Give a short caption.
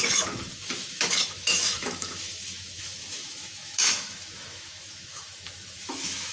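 Flat metal spatula scraping and clacking against a kadhai as potato and pointed gourd (parwal) sabzi is stirred, with two louder knocks on the pan.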